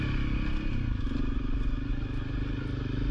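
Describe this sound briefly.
Honda CRF250L's single-cylinder four-stroke engine running steadily at low speed while ridden.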